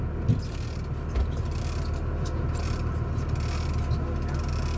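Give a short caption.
Big-game fishing reel under load from a hooked bluefin tuna.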